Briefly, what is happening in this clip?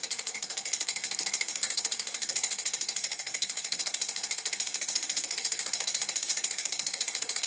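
Small 3D-printed Stirling engine with glass syringe pistons running at speed under a spirit-lamp flame, its mechanism clicking in a rapid, even rhythm.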